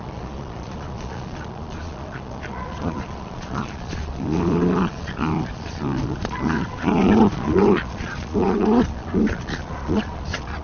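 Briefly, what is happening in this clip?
Bedlington Terrier puppies and their mother play-fighting, giving short, repeated dog vocalizations, yips and play noises, in quick runs.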